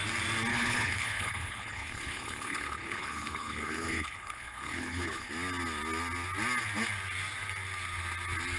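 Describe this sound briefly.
Dirt bike engine revving hard under load while racing, its pitch climbing and dropping again and again through the gears.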